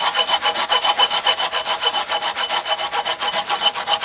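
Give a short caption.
Hand saw cutting through a log in quick, even strokes, the blade ringing.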